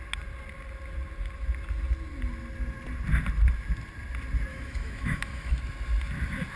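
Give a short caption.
Muffled rumble of skis sliding on packed snow and air on a skier-worn GoPro's microphone, with uneven knocks.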